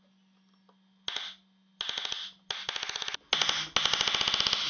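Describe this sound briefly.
Mallet driving a chisel into wood, chopping out the corners of a routed cross-shaped inlay recess.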